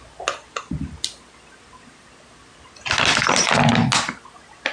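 Handling of fruit and packaging on a countertop: a few light clicks and knocks, then about a second of crinkling plastic packaging around three seconds in, with another click near the end.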